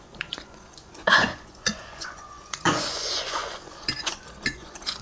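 Metal forks and spoons clinking and scraping against ceramic plates during a meal of noodles, as scattered light clicks. Two short louder noisy sounds come about a second in and again about two and a half seconds in.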